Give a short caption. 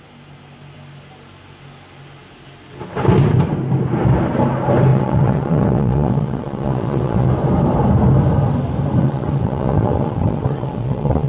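Close thunder.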